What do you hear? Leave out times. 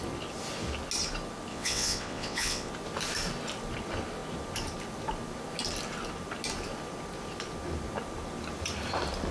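Close-miked eating of smothered turkey wings and mashed potatoes: chewing and lip-smacking with many short, irregular clicks, and a fork now and then against the plate.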